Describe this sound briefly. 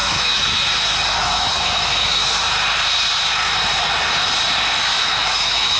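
Lockheed Martin F-35A Lightning II's single Pratt & Whitney F135 turbofan running at taxi power: a loud, steady rush of jet noise with a high whine held on one pitch.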